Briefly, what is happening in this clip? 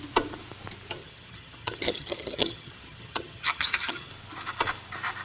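Dip pen nib scratching across paper in short, irregular strokes as a letter is written.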